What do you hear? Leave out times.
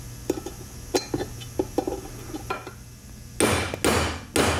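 Hammer blows driving a roll pin into a Super T10 four-speed's extension housing, pinning the reverse idler shaft.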